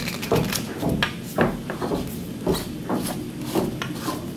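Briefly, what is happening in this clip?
Clear plastic calibration cup being unscrewed from a YSI sonde's sensor end: an irregular run of small clicks, scrapes and knocks of plastic parts being handled.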